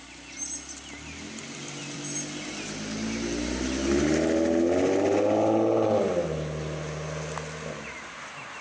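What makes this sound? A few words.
car exhaust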